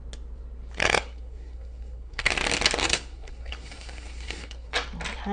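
A deck of tarot cards being shuffled by hand: a short burst of card noise about a second in, then a longer shuffle lasting under a second around two and a half seconds in.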